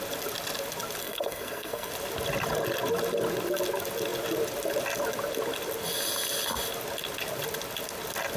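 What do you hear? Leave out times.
Scuba diver breathing through a regulator underwater.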